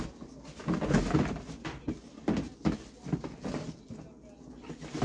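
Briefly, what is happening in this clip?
Black plastic garbage bag rustling and the bin being handled as the kitchen garbage is emptied: a run of crinkles and light knocks.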